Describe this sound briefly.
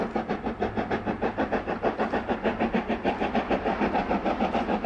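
LMS Black 5 4-6-0 steam locomotive 44871 working a train toward the listener, its exhaust beating fast and evenly and growing louder as it nears.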